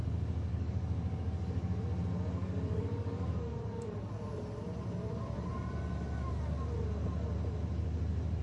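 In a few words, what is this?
bus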